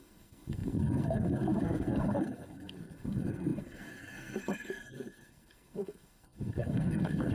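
Scuba diver breathing through a regulator underwater: two long rushes of exhaled bubbles about six seconds apart, with a quieter hissing inhale between them.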